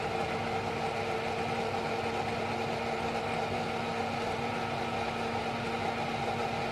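Small personal blender running steadily, blending a smoothie of apple, banana, oats, milk and ice; an even motor hum that does not change in pitch.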